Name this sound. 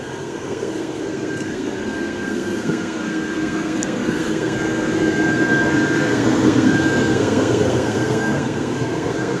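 machinery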